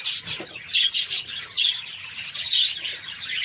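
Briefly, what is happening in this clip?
Budgerigars in a breeding colony chattering and squawking: many short, high calls in quick, irregular succession.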